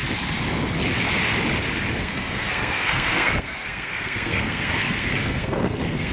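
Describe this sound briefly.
Strong wind buffeting the microphone with a deep rumble, over small waves washing up and hissing back on a pebble shore in repeated surges.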